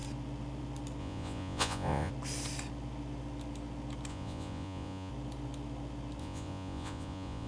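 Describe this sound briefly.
Scattered computer keyboard and mouse clicks over a steady low hum.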